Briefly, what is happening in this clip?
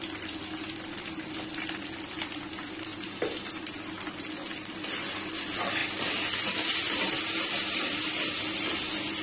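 Meat, onions and spices frying in oil in a steel karahi over a gas burner: a steady hiss with faint scattered crackles.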